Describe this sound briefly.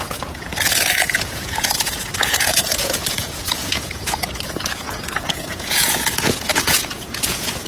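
A dog chewing and crunching hard raw food, irregular crackly crunches coming in bouts with short pauses.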